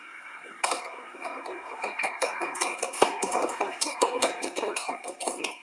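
Small glass vial clinking again and again against the inside of a glass jar of hot water as it is swirled by its cap, a quick irregular run of sharp clinks about five a second that starts about a second in.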